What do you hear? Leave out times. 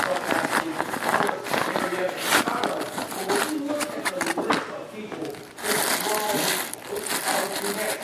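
Thin clear plastic bag crinkling in irregular crackles as a baseball wrapped in it is pulled from a cloth pouch and handled.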